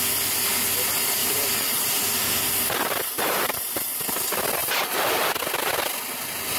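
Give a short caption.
Fiber laser cutting machine working sheet steel: a steady hiss of the cutting head's gas jet over a steady machine hum.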